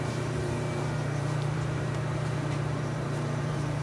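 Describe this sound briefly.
A steady low hum, unchanging throughout, like a motor or machine running.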